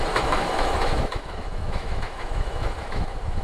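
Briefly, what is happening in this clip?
R32 subway car running along elevated track, heard from inside the front car: a steady rumble of wheels on rail with repeated clicks over rail joints and a thin high-pitched wheel squeal.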